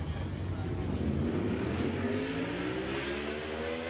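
A car engine running low and steady, then accelerating about half a second in, its pitch rising steadily for about three seconds.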